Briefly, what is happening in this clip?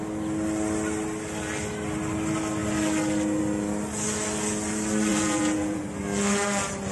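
Eachine E180 direct-drive RC helicopter flying overhead: a steady whine from its brushless motors and rotors.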